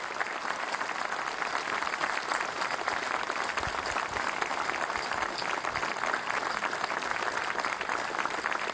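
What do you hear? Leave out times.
Large crowd applauding: a sustained round of clapping that breaks out suddenly and keeps up evenly.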